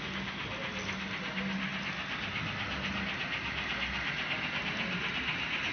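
Märklin H0 model of a DB class 75 steam tank locomotive running with its passenger coaches: a fast, even rhythm of clicking and hiss over a steady low hum.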